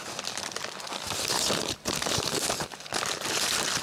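Gift wrapping being unwrapped by hand: paper crumpling and tearing in irregular crackling bursts, loudest in the middle and near the end.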